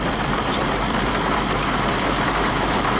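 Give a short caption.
Steady rain falling on a small camper van, heard from inside, over the constant hum of the van's air conditioner.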